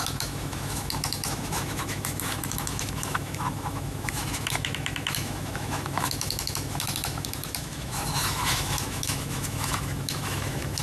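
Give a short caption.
Razer Basilisk V3 gaming mouse's buttons and scroll wheel clicking in irregular clusters and quick runs of sharp clicks.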